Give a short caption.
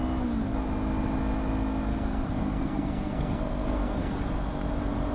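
Yamaha R25's 250 cc parallel-twin engine running through a Proliner TR1R slip-on exhaust, accelerating under way. The engine pitch climbs in each gear and drops sharply at four upshifts spread through the stretch.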